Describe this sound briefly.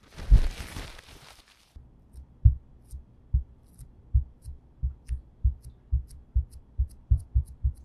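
Three painting-material sounds in turn.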